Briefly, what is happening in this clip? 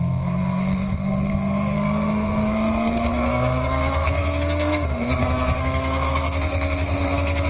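Sport motorcycle engine heard from a camera mounted on the bike's fairing, under way on a race track with steady wind rush.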